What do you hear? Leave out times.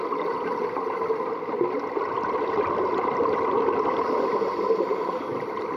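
Steady muffled noise of a swimming pool heard under water: a constant hiss with an even hum beneath it, and no distinct events.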